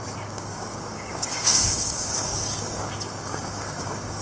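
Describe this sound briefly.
Tap water spraying from a garden hose wand into a five-gallon plastic bucket packed with pulled weeds.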